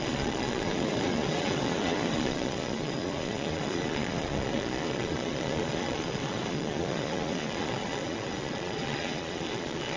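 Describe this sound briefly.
Jet aircraft engines running on a carrier flight deck: a loud, steady rush of noise with a faint, steady high whine in it.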